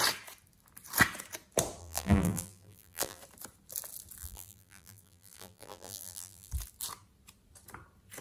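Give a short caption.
Soft coloured clay being pulled and scooped out of the compartments of a clear plastic tray by fingers: irregular crackling, tearing and squishing sounds.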